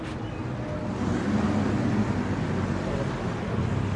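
City street traffic with a motor vehicle's engine running close by, loudest about one to two seconds in.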